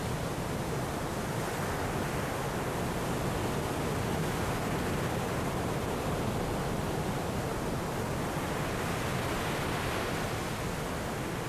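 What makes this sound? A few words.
rushing noise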